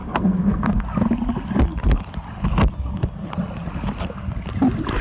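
Muffled underwater sound of a swimming pool picked up by a camera held under the water: a dull low rumble of moving water with frequent knocks and bubbling.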